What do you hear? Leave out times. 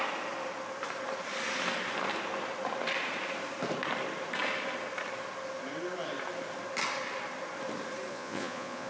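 Hockey skate blades carving and scraping across rink ice, with stick-and-puck clacks and thuds of pucks striking the goalie's pads.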